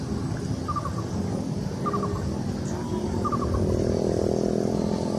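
An animal call of three or four quick chirps, repeating about once a second, over a low outdoor rumble; a low steady hum joins about three and a half seconds in.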